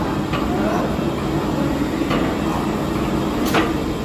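Metal shaper running as it cuts module 1.5 rack teeth into a steel drill-press spindle sleeve: a steady machine hum with a sharp cutting stroke about every second and a half.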